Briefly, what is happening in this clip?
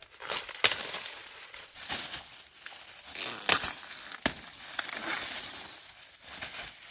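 Corn leaves and stalks rustling, crackling and tearing as they are pushed through and handled, in irregular bursts with several sharp snaps.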